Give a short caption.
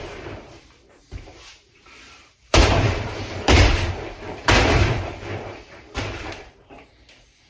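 Boxing gloves punching a hanging heavy bag: flurries of several quick thuds.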